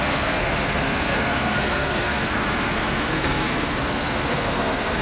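Engine-driven inflator fans running at a steady pitch, blowing air into hot air balloon envelopes during inflation, with a constant rushing noise and a faint hum.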